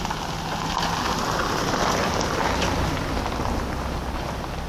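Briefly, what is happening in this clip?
Wind buffeting the phone's microphone outdoors on a breezy coast.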